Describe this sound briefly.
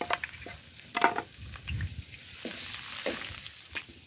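Sliced onions sizzling in hot fat in a metal wok-shaped pan.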